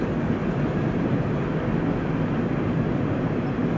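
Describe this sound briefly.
Steady outdoor ambience: a low, even rumble with no distinct events.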